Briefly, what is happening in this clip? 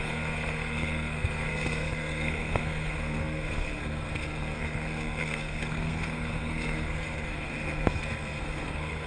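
Small outboard motor on an inflatable boat running steadily at low speed, a constant low hum over water and wind noise, with a few light knocks against the hull.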